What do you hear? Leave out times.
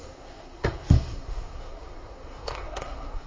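Handling noises around a dog's hind leg being prepared for a blood draw on a steel exam table.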